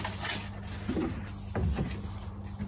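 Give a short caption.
Rummaging at a metal tool chest and workbench: drawers, lids and tools giving a string of light knocks, clicks and clatters.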